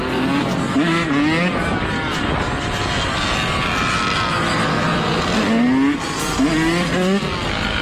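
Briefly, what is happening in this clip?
Yamaha YZ125 two-stroke dirt bike engine revving up and falling back over and over while riding, with heavy wind noise on the microphone.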